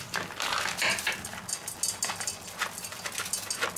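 A plastic bag of chopped roasted hazelnuts crinkling as it is handled, with irregular clicks and taps and a sharper knock about a second in, while the chopped hazelnuts are shaken out into a stainless steel bowl.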